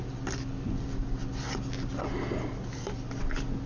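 Trading cards sliding and flicking against one another as they are thumbed off a pack stack one by one: a quiet rustle broken by a few short clicks.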